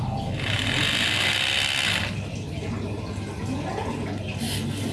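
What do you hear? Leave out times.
Handmade miniature Yamaha XMAX scooter model 'revved' by twisting its throttle grip.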